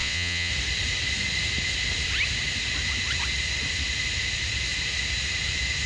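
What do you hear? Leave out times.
Outdoor ambience: a steady high-pitched insect drone, a few faint short descending bird chirps, and a low rumble of wind on the microphone.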